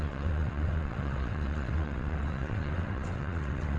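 Steady low outdoor rumble with a fainter hiss above it, with no distinct sound standing out.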